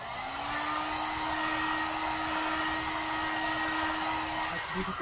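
Heat gun blowing air, its motor spinning up to a steady hum at the start. It is switched off a little before the end and the rush of air dies away.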